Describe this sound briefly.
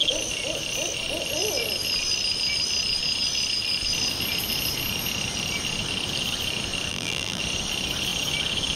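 Night insect chorus.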